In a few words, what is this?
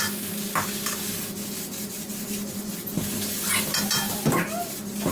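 wok stir-frying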